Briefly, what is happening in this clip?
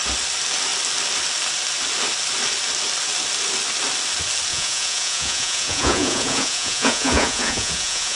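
Eggs and ham frying in butter in a skillet, giving a steady sizzle.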